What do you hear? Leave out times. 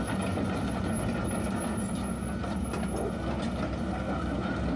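John Deere 85D midi excavator's diesel engine running steadily under hydraulic load as the machine swings and works its boom and arm, with a steady high tone over the engine hum.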